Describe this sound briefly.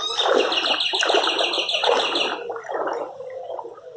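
Water splashing in a spring-fed pool: a few short splashes.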